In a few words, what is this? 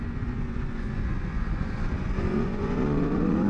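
motorcycle engine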